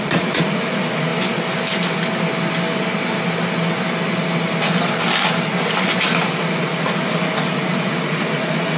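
Steady fan hum of a Ninja Foodi XL indoor grill running while it cooks, with a few sharp taps on kitchenware about a quarter to three-quarters of half a second in and scattered lighter clicks later.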